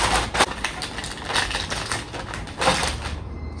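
Baking paper crinkling and rustling as it is folded and pressed into a cake tin to line it. The crackling stops a little after three seconds in.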